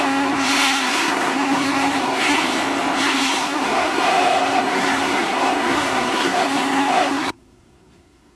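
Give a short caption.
Bench grinder motor running with a steady hum while a wooden sword handle is pressed against its spinning wheel, giving a rasping rub that swells and fades as the handle is turned.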